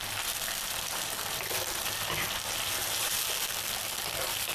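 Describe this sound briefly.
Chicken pieces frying in a canned-tomato sauce with onion and garlic in a nonstick frying pan, a steady sizzle, while a wooden spoon stirs the pan with a few soft scrapes.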